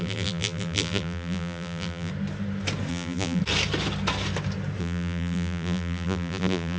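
Handling noise of paper banknotes being folded and fed into a clear plastic money bank, with scattered light rustles and clicks of paper and plastic. A steady low hum runs underneath.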